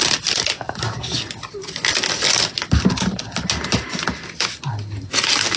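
Clear plastic packaging sleeve crinkling and rustling in the hands as paper ephemera pieces are handled inside it, in irregular crackles that grow denser near the end.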